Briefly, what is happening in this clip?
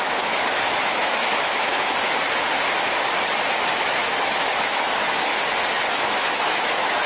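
Heavy rain pouring down steadily, an even unbroken hiss.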